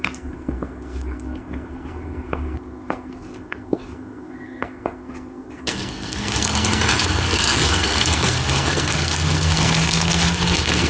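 A wooden spoon stirring thick gochujang sauce in a glass bowl, faint, with a few soft clicks against the glass. About five and a half seconds in it gives way to a louder, steady dry rustling and crackling: dried shrimp being stirred and toasted with a wooden spatula in a preheated pan without oil.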